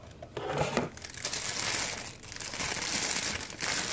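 Crinkling and rustling of the lens packaging as the lens is unwrapped, in two long stretches.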